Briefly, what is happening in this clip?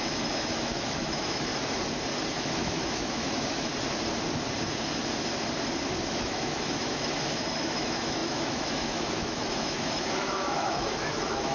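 Navy jet engines running on a carrier flight deck: a loud, even noise that holds steady, with a high steady whine over it.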